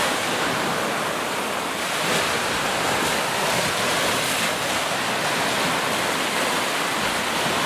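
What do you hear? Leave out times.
Small waves breaking and washing up a sandy beach: a steady rush and hiss of surf with only slight rises and falls.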